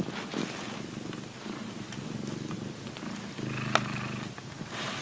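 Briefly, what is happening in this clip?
Savannah cat purring steadily, the purr pulsing in and out with each breath, with scattered soft rustles and crackles as it bites and works the blanket.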